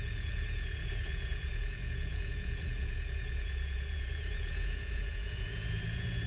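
BMW K1300R's inline-four engine running steadily at a low, even throttle while riding, with road and wind noise from the moving bike.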